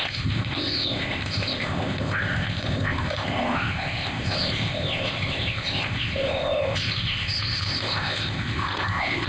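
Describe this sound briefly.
Birds chirping throughout: many short, high, falling chirps from more than one bird, over faint distant voices and a steady low outdoor hum.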